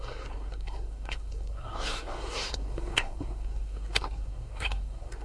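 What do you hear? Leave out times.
Close-miked chewing and biting of rice and spicy stir-fried chicken eaten by hand, with many short sharp clicks and crunches throughout.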